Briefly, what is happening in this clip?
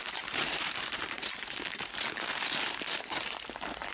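Wrapping paper crinkling and tearing as a small dog paws and bites at a wrapped present: a steady run of quick crackles and rustles.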